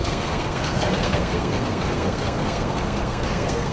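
Indistinct murmur of people talking in a meeting room over a steady low rumble.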